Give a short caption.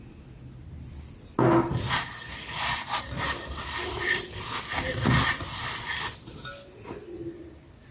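Hands squeezing and gathering a crumbly sesame-and-flour dough in a glass bowl: soft rubbing and crumbling.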